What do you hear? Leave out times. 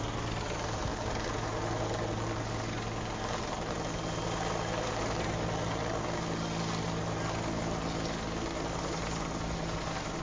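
Helicopter flying overhead, its engine and rotor droning steadily.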